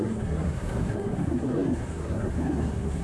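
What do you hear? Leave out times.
4x4 pickup truck driving over desert sand, a loud steady engine drone with road noise, heard from on board the moving vehicle.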